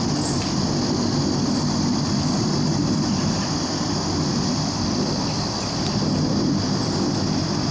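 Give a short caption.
Steady chorus of crickets, a constant high-pitched trill, with a low, uneven rumble underneath.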